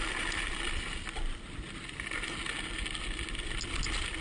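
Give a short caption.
Mountain bike rolling fast down a dirt and gravel track: a steady rush of tyres on the loose surface and the bike rattling, with sharp knocks now and then as it hits bumps.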